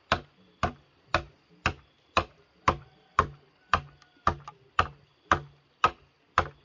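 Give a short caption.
A hand tool chopping in a steady rhythm.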